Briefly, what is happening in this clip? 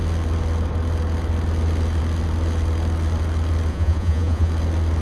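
Cessna 152's four-cylinder Lycoming O-235 engine and propeller droning steadily in flight, heard inside the small cabin.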